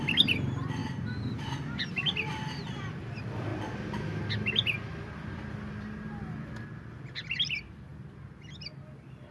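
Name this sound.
bulbul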